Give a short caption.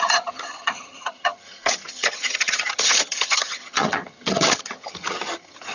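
Irregular handling noise: rustling and scraping, with many short sharp clicks and knocks, as objects and a handheld camera are moved around a microwave oven.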